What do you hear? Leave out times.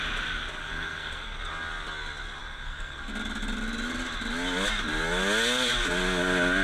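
KTM 250 enduro dirt bike engine ridden hard on a trail: it revs up again and again as the rider accelerates and shifts, and drops back between bursts into the corners.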